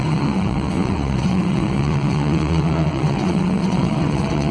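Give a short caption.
Cabin sound of a Mercedes-Benz O500 UA articulated bus.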